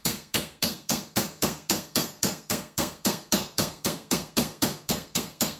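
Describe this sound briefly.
Hammer tapping a rod through the mounting eye of an EXA 291R coil-over shock, driving out the eye's bushing.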